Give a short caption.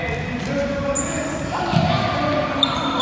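Several basketballs bouncing irregularly on a hardwood gym floor, with children's voices and chatter echoing in the large hall.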